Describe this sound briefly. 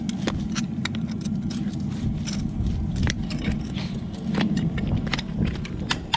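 A farrier's hammer tapping a clench cutter against the nail clenches of a horse's shoe.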